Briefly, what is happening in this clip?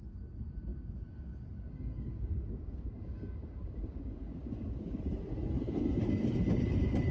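Berner Oberland-Bahn electric regional train pulling out and passing close by, its wheels rumbling and clacking on the rails over a thin steady whine.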